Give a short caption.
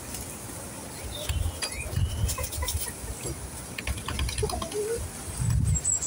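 Coturnix quail dust-bathing in a dish of sand: faint, scattered scratching and rustling clicks of sand and feathers, with a few soft thumps.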